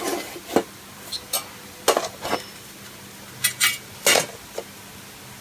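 Hard drive being slid into a sheet-metal drive cage: a scattered handful of quiet clicks and light metal taps, the loudest about four seconds in.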